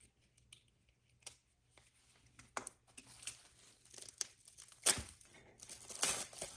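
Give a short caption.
Paper being torn and crinkled by hand: a run of short, irregular rips and rustles with a few sharper snaps.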